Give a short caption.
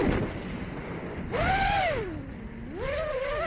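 Brushless motors and Gemfan 4052 props of a 4-inch FPV quadcopter (FPV Cycle 2203 3450kv motors), heard close up from the camera on the quad.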